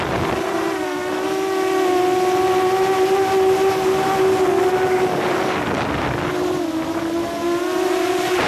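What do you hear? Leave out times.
A 7-inch FPV quadcopter's motors and propellers whining steadily in flight, heard with wind noise.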